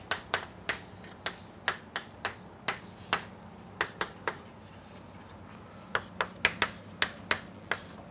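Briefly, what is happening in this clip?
Chalk tapping and scraping on a blackboard while writing: a quick, irregular run of sharp clicks.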